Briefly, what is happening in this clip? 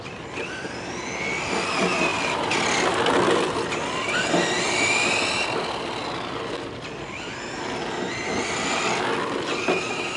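Electric motor of a 1/10-scale Tamiya Ford Escort RS radio-controlled car whining, rising in pitch with each burst of throttle and falling away again, over and over as the car is driven back and forth.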